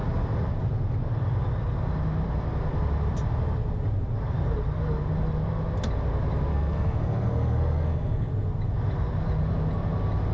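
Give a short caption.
Semi truck's diesel engine and road noise heard from inside the cab while driving, a steady low rumble that dips briefly several times as the gears are shifted.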